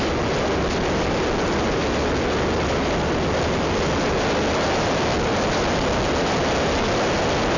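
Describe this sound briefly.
Maxi-scooter riding at steady road speed: a constant rush of wind on the microphone mixed with engine and road noise, with no change in level.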